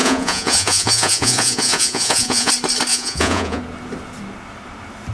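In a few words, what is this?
coffee beans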